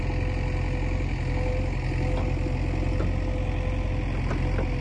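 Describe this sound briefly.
JCB 3DX backhoe loader's diesel engine running while the backhoe digs and dumps soil, with a steady whine and a few sharp knocks.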